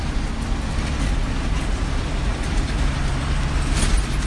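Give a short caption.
A bus engine and road noise heard from inside the cab while driving: a steady heavy low drone whose engine pitch shifts up and down a few times.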